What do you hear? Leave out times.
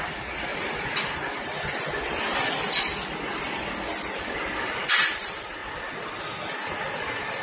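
Road-paving machinery at work: an asphalt paver and road roller running under a steady hiss.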